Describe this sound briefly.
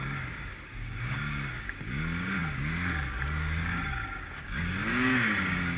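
240-horsepower Arctic Cat snowmobile engine revving up and down over and over as it is ridden through deep powder.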